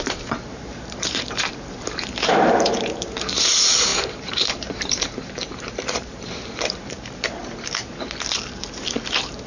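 Close-miked chewing and biting of braised chicken adobo with rice eaten by hand, full of sharp wet mouth clicks and lip smacks. Two longer, louder mouth noises come about two and a half and three and a half seconds in.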